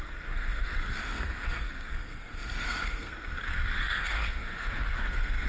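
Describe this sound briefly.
Snowboard sliding and carving over packed snow.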